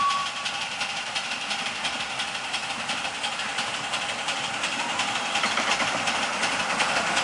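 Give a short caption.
Miniature ride-on steam train.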